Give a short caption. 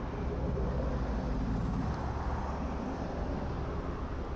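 AgustaWestland Merlin military helicopter flying low overhead on approach, its rotor beat and turbine engines running steadily.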